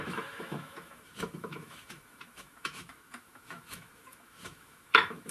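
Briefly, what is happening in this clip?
Carving chisel cutting into wood with short turning strokes: a quick irregular run of crisp clicks and scrapes.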